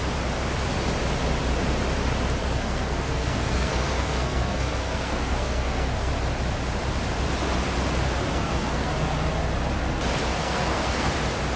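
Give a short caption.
Steady wind and lapping sea-water noise, with a constant low hum underneath and no sudden sounds.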